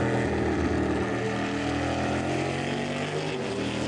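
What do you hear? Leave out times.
Formula 5000 single-seater race cars' V8 engines at racing speed, one car after another, the pitch climbing through the gears and falling away as each car passes.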